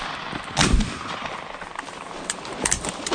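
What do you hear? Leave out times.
Shotgun fired at flying birds.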